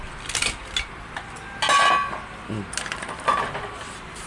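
A few sharp metallic clinks and knocks from handling the blender's motor base and hand tools, the loudest about two seconds in with a short ring, a second one about a second and a half later.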